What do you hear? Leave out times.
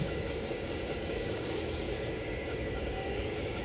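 Steady mechanical whine and hum of a 1:14 scale RC CAT 374F hydraulic excavator's pump and motors running as it digs.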